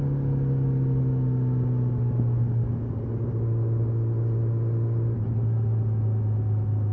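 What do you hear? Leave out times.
Kawasaki ZX-14R inline-four with an Akrapovič muffler.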